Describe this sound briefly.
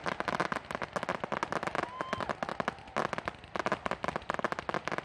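Fireworks finale: a dense, rapid run of overlapping pops and bangs from crackling shells and fountains.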